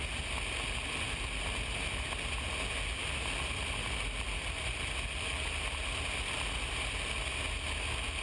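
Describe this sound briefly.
Steady drone of a Cessna 180 floatplane's six-cylinder piston engine and propeller, with a low hum and a hiss.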